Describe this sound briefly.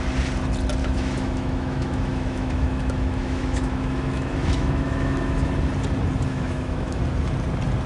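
Landing craft's engine running with a steady drone as the boat motors through the sea.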